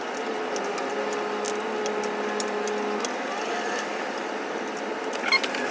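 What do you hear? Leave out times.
Scattered light clicks and small metallic rattles of hand tools and hardware fastening an e-bike's front fender, over a steady low hum.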